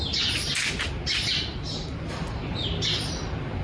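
Small birds chirping: a scatter of short, high calls, several falling in pitch, over a faint background.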